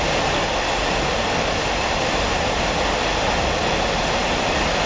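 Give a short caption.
Steady, loud running noise of a Taiwan Railway SPK32700-series ordinary passenger coach in motion: wheels and bogies on the rails with a constant roar, heard inside the coach while it runs through a tunnel.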